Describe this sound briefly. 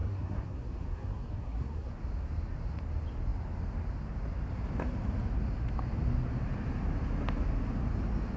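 Steady low rumble of outdoor ambience with distant road traffic, and a few faint clicks.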